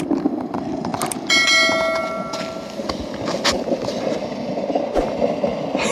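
Plastic sled scraping and hissing steadily down a packed-snow road. A bright bell ding from a subscribe-button overlay, following mouse-click sounds, rings out about a second in and fades over about a second.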